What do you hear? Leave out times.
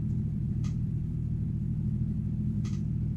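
Steady low electrical hum of a 2 kVA solar inverter running, with a few faint ticks scattered through.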